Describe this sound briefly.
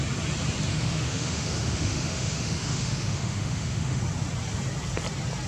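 Steady outdoor background noise: a low rumble with an even hiss above it.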